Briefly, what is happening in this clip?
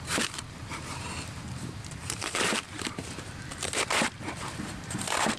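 A cleaver chops through a napa cabbage onto a wooden chopping board in a few sharp, crunching strokes.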